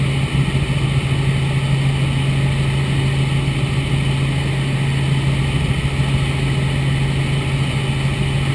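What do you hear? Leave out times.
Robinson R44 Raven II helicopter in cruise flight, heard inside the cabin: the engine and rotors make a steady drone with a deep hum and a thin high whine over it, unchanging throughout.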